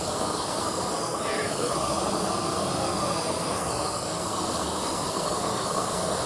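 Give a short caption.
Propane torch burning at full flame against cement backer board: a steady, even rushing noise of the burner.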